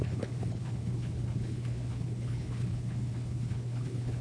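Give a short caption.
Antique German pendulum wall clock ticking steadily over a steady low hum.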